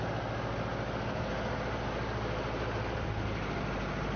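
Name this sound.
tractor engine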